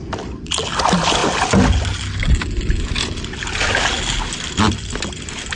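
Water splashing and sloshing as a small channel catfish is brought to the surface and scooped into a landing net, with a loud thump about two seconds in.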